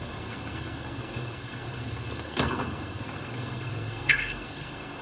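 Three sharp clinks of kitchenware against a wok as fish are set into the broth: one about a third of the way in, the loudest just past the middle with a brief ring, and one near the end. A low hum underneath fades out after the middle.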